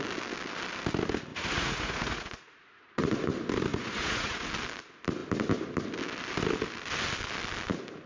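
Nordlicht 'Das Tripple' 36-shot, 25 mm firework battery firing: launch thumps followed by dense clouds of crackling from its crackling stars, coming in waves. There is a short lull a little over two seconds in.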